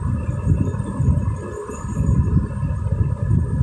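Steady background noise: a low, uneven rumble with faint steady tones above it.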